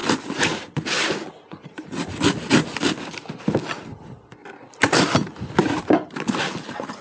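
A knife slitting the packing tape on a cardboard box in a series of rasping strokes. Then the cardboard flaps are pulled open, with a few sharp cracks a little past halfway, followed by softer cardboard rustling.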